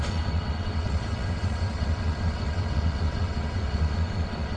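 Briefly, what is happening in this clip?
EMD GT-22CW diesel locomotive's 645 engine idling steadily.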